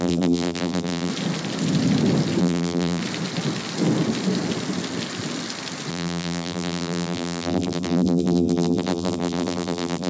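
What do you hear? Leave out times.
Thunder rolling over steady rain.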